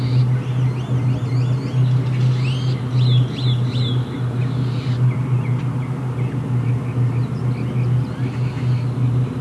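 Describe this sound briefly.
Outdoor ambience: birds chirping and calling now and then.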